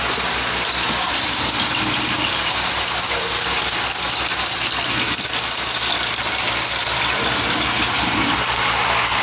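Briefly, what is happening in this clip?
Aquarium water trickling and bubbling steadily, with a low steady hum underneath.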